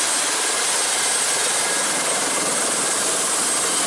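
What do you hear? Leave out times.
Helicopter running on the ground with its rotor turning: a steady, loud rush of engine and rotor noise with a thin high whine over it.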